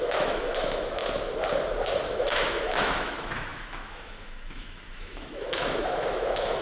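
A jump rope slapping a hard floor in a steady rhythm, about three strikes a second, with the skipper's light landings. The strikes stop for about two seconds midway, then pick up again.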